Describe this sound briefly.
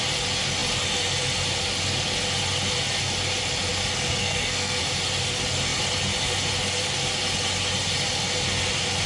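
Tap water running steadily into a stainless steel sink and flowing over its bottom toward the drain, an even rushing noise with a faint steady hum underneath.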